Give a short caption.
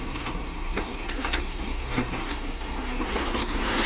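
Light clicks and taps of plastic and metal parts being handled inside an opened, unplugged inkjet printer over a steady hiss.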